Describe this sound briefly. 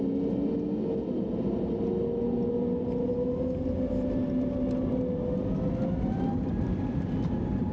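Airbus A320neo turbofan engines heard from the cabin, spooling up to takeoff thrust.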